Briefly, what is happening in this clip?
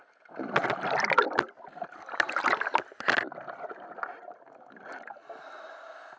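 Scuba diver breathing through a regulator, heard underwater.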